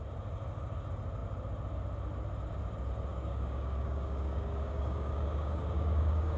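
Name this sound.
diesel locomotive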